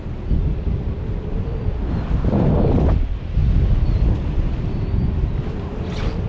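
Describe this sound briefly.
Gusty wind buffeting the microphone, with choppy water moving along the rocks beneath.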